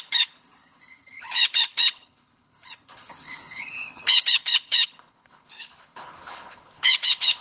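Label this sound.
parakeet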